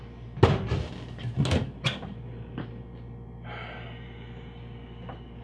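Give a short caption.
Kitchen cupboard doors being opened and shut.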